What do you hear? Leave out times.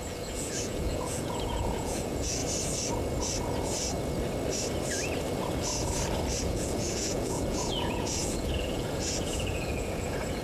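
Wild birds calling and chirping in many short, high, repeated notes.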